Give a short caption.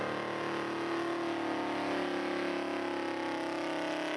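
Mud bog trucks' engines revving hard at high rpm as they drive through deep mud, the pitch climbing and wavering with the throttle.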